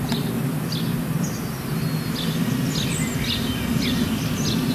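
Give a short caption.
Small birds chirping many times over a steady low rumble.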